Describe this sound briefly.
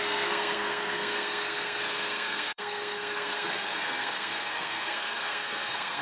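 An electric motor-driven blower runs with a steady rush of air.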